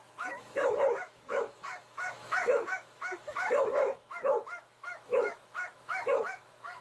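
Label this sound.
dog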